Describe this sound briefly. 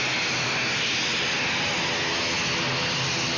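Air Tahiti ATR turboprop airliner taxiing close past, its engines and propellers running loud and steady with a strong high whine.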